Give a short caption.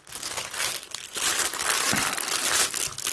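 Plastic bags of diamond-painting drills crinkling and rustling as they are handled, on and off with brief pauses.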